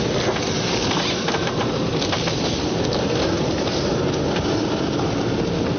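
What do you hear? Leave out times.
Motorhome on the move, heard from inside the cab: a steady engine drone and road rumble, with scattered small clicks and rattles.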